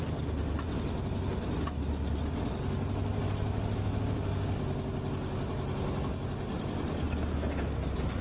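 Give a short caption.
Engine of a 1959 Chevrolet Viking tow truck running under load as the truck pushes a steel shipping container across gravel, its engine speed rising and falling.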